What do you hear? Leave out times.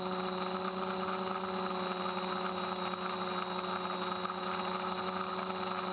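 DJI F450 quadcopter's motors and propellers whining steadily in flight, heard up close from the camera on the frame.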